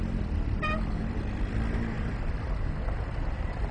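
Tractor engines running with a steady low rumble mixed with wind noise, and a short horn toot about a second in.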